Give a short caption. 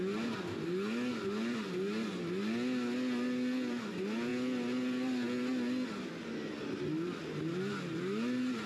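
Polaris RMK snowmobile's two-stroke engine running on a test ride.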